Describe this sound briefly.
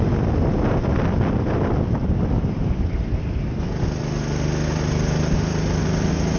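Racing kart's engine running hard on track.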